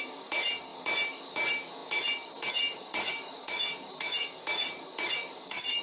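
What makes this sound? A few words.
blacksmith hammering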